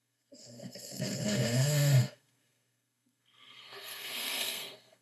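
A person snoring: a rough, low-pitched snore on the in-breath lasting nearly two seconds, then a long breathy out-breath, with the next breath starting at the end.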